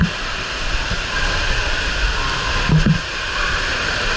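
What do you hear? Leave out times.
Water rushing down a water-park slide under a sliding rider.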